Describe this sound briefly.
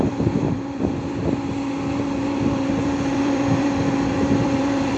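Hyundai 140 crawler excavator working, its diesel engine and hydraulics running with a steady hum. A few times the sound turns rougher as loads of sand and rock drop into the tipper truck's steel body.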